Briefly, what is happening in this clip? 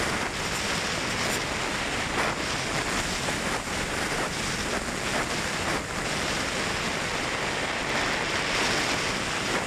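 Steady rushing wind noise from airflow buffeting an onboard camera's microphone on a Valenta Volcano RC sailplane in flight, with no motor tone heard.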